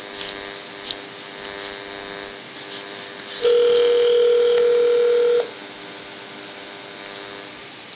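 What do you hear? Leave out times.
Telephone ringback tone heard on an outgoing call.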